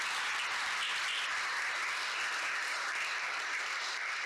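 A roomful of people applauding, loud and steady.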